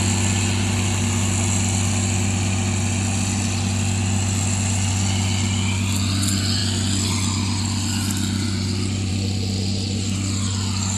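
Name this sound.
tractor engine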